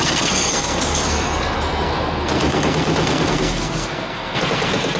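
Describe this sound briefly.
Belt-fed machine gun mounted on a Boxer armoured vehicle firing bursts of rapid fire.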